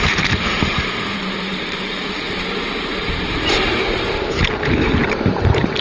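A lifeboat capsizing in a training pool: a loud splash of water as it goes over right at the start, then steady churning and sloshing of water, with a few knocks.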